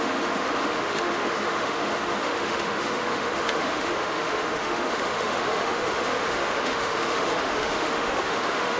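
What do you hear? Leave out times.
A car driving at steady speed, heard from inside the cabin: an even mix of engine and tyre noise. A few brief sharp clicks sound over it.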